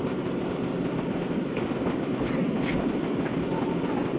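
Milking-shed machinery running during milking: a steady mechanical rumble with a few light clicks and clanks.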